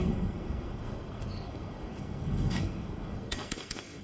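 Industrial tape-binding sewing machine being switched on: a switch click at the start, a brief faint high beep about one and a half seconds in, and a quick run of four sharp clicks near the end.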